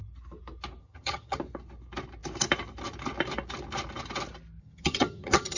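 Bolts being run down by hand with a socket driver, fastening a sheet-metal rock guard: a long run of rapid, irregular metallic clicks, a short pause, then a second burst of clicks near the end.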